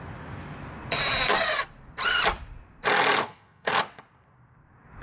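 Porter-Cable 20V cordless impact driver driving a 1½-inch wood screw through a 1x4 board in four short trigger bursts, starting about a second in. The last burst is the shortest, as the screw seats.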